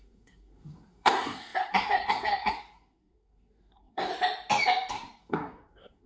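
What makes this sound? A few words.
cough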